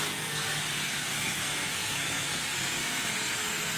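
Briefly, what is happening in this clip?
Jaguar XKR's supercharged V8 running under load on a chassis dyno.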